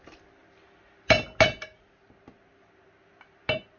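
Sharp metallic clinks of a flat-blade screwdriver against the neodymium magnets and steel rotor ring of a three-phase motor, as it is worked in behind the magnets to pry them off. Three quick clinks come a little over a second in, and one more near the end.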